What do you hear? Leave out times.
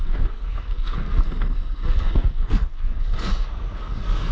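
Wind rumbling and buffeting on a board-mounted camera's microphone over water sloshing and splashing against a surfboard on the sea.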